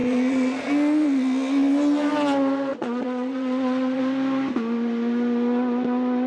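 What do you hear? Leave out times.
The Spiess-built 16-valve four-cylinder engine of a VW Golf Mk1 hillclimb car, revved hard: its pitch climbs and steps through quick gear changes.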